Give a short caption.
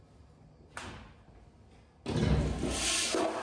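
Toilet flushing.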